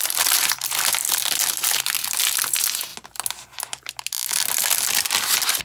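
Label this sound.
plastic bag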